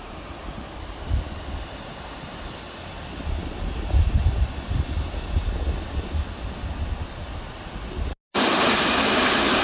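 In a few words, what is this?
waterfall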